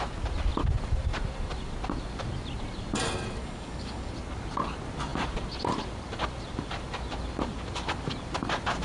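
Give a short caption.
A tennis rally.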